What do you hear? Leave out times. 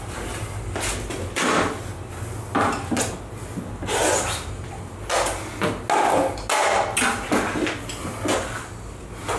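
Metal drywall taping knife scraping joint compound off a mud pan and along the wall.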